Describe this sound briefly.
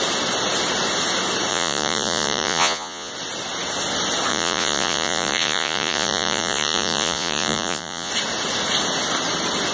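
Steady rush of running water.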